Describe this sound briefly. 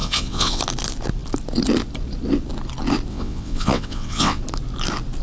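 Close-miked crunching and chewing: irregular crisp bites and crackles, as of crunchy food being eaten into a sensitive microphone, with a faint steady low hum underneath.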